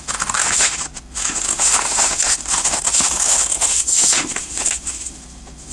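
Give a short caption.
Scissors cutting through a sheet of paper in a run of irregular short snips, with the paper rustling as it is turned.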